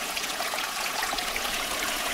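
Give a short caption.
Steady trickling, running water.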